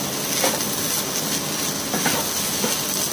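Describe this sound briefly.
Fried rice sizzling in a hot non-stick pan while a wooden spatula stirs and turns it, with irregular soft scrapes and knocks of the spatula against the pan through the steady hiss.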